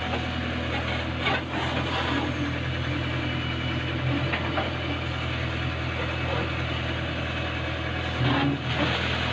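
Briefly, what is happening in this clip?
Backhoe loader's diesel engine running steadily while the backhoe arm digs, with a few sharp clanks from the bucket and arm.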